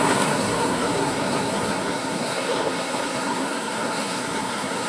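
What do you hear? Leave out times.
A 7¼-inch-gauge live-steam model of a Queensland Rail BB18¼ locomotive hauling passenger riding cars runs past.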